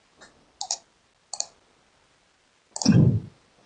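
Computer mouse clicks: two close together about a second in and another a little later, as meeting-software controls are worked. About three seconds in comes a short, louder, duller knock.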